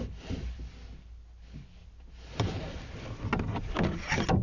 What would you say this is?
Sound effects > Vehicles
Pulling Seatbelt in Car
The pulling sound of a seatbelt. Recorded with a 1st Generation DJI Mic and Processed with ocenAudio
belt, car, passenger, pulling, safety, seat, seatbelt, vehicle